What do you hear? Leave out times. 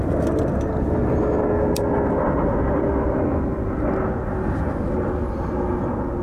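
Airplane engine drone passing overhead, one steady tone falling slowly in pitch as it fades.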